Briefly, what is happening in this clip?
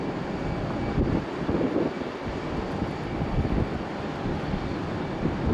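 Boeing 767-300 freighter's jet engines on final approach.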